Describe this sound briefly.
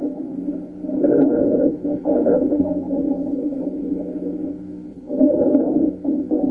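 Lung sounds with rhonchi.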